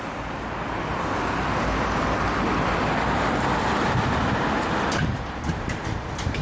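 A car passing on the road, its noise swelling to a peak about three and a half seconds in and then fading, with a few sharp clicks in the last couple of seconds.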